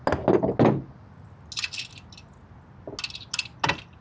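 Stainless steel bolts, washers and nuts clinking as they are handled: three quick clinks in the first second, then scattered clinks about two seconds in and again near the end.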